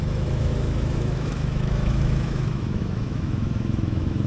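Motorcycle engine running steadily while riding in city traffic, with road and traffic noise around it.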